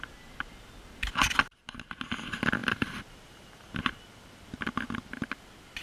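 Irregular knocks, scuffs and rustling close to a handheld camera's microphone, the noise of the camera being carried on foot; the sound cuts out briefly about one and a half seconds in.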